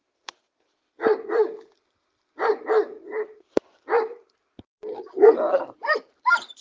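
Pakistani bully dog barking in short runs of two to four barks. The barking starts about a second in and comes faster near the end, with a sharp click about three and a half seconds in.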